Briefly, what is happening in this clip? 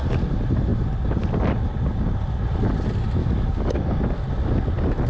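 Steady wind rushing over the microphone of a camera carried on a moving bicycle, a constant low rumble at riding speed.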